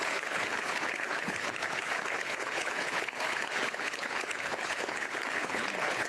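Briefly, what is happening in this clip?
Audience applause: many hands clapping steadily.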